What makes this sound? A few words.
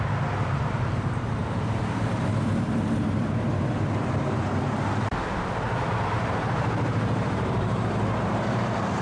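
car traffic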